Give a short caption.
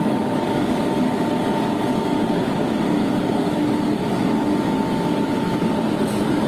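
Apollo asphalt paver's diesel engine running steadily while laying asphalt: a loud, constant drone with a steady hum.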